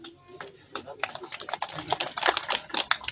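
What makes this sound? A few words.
applause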